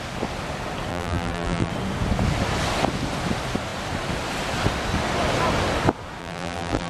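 Surf breaking on a sandy beach under strong wind, with wind buffeting the microphone in a low rumble. The rush dips suddenly about five and a half seconds in.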